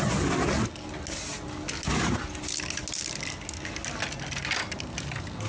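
A burst of flame torching the wet spray paint: a short, loud whoosh lasting under a second. A second, shorter burst comes about two seconds in, followed by a few brief hisses of spray.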